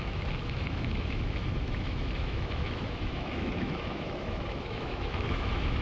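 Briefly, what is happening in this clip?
Wind rushing over the microphone and tyres rolling on a crushed-gravel trail as a RadCity e-bike rides along at speed, with a faint steady whine underneath.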